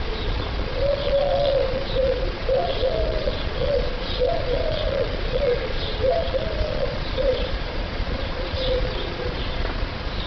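A pigeon cooing, a long run of repeated cooing notes that dies away about seven and a half seconds in, with faint chirps of small birds higher up.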